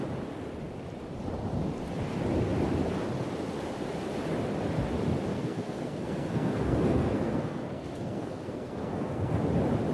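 Ocean surf: a steady rushing wash of waves that swells and eases every few seconds.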